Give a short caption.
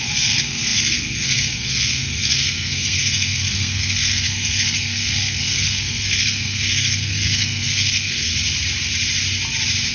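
Chorus of night insects such as cicadas.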